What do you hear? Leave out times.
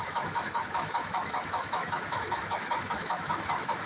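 Engine of a mobile rice mill (selep padi) running steadily with a fast, regular pulsing beat, driving the belt-driven huller machinery.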